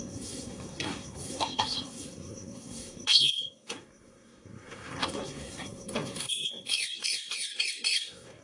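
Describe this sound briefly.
Indian ringneck parakeet calling.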